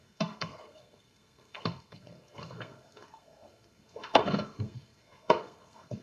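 Fluffy slime, loosened with a little hot water, squeezed and kneaded by hand: irregular wet squelches and pops, the loudest a little past the middle.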